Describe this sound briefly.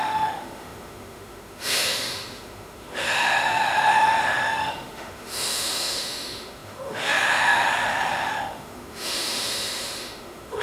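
A man breathing loudly and forcefully while stretching.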